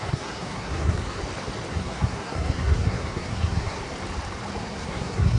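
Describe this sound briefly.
Steady rushing noise like running water.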